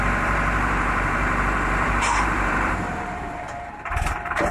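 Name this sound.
tractor engine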